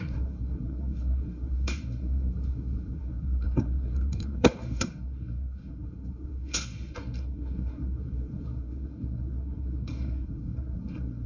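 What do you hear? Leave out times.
Scattered light clicks and taps as boiled shrimp and small red potatoes are set into a ceramic bowl.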